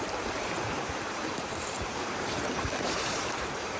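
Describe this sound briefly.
Steady rush of a fast-flowing river current over riffles, with a few short low thumps.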